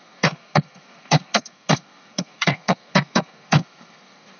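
Typing on a computer keyboard: about a dozen quick, unevenly spaced keystrokes as a name is entered, stopping a little before the end.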